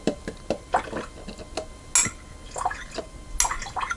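Cut avocado pieces scraped from a bowl with a utensil and dropped into a Magic Bullet's plastic blender cup: a run of light taps and ticks, with a sharper click about one and a half seconds in and two more near the end.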